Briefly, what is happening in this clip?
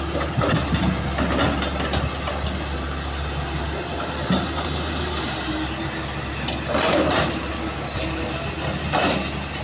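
Hitachi hydraulic excavator's diesel engine running steadily while it loads a dump truck, with irregular metal clanks and knocks from the bucket and boom.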